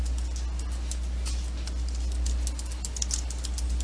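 Computer keyboard typing: a run of faint, irregular key clicks over a low steady hum.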